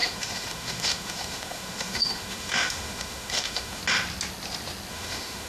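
Plastic steering mechanism of a 1996 LEGO Technic 8230 buggy squeaking faintly as it is turned back and forth by hand: a few short, high squeaks among soft clicks and scrapes of gears and axles. The steering does not move smoothly, which the owner thinks may be because the old set has sat unused.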